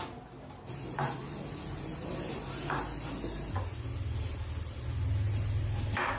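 Kitchen work sounds: a steel pot clinks at the start, a couple of scattered light knocks follow, and near the end a knife strikes a wooden cutting board once, sharply and loudly, while cutting vegetables. A low steady hum runs under the second half.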